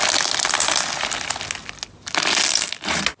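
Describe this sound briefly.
Fingers poking, squeezing and stretching white foam-bead slime, giving sticky crackles and pops.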